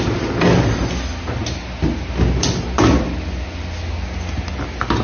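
Plastic lid of a Haier twin-tub washing machine's spin-dryer compartment being opened, with a few sharp plastic knocks and clunks as clothes are taken out of the spin tub; the loudest knocks come about half a second in and about two and a half seconds in.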